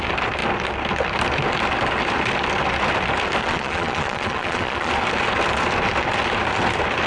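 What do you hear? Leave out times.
Steady rain falling, the drops pattering on hard surfaces.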